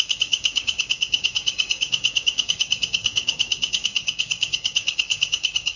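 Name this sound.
katydid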